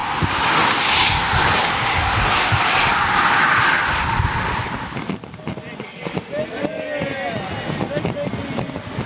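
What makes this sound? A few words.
bicycles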